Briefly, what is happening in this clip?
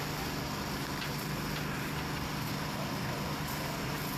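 Steady city background noise: a low rumble of traffic with a faint steady hum underneath.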